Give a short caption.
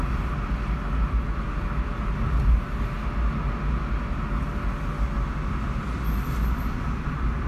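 Road noise inside a moving car.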